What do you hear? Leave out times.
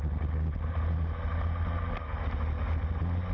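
Rotax Mini Max 125cc two-stroke kart engine at race pace, heard from on board, its pitch rising and falling with the revs through the corners.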